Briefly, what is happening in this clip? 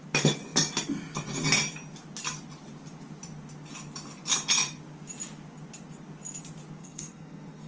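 Steel engine-stand mounting head and its bolts clinking and clanking as they are handled.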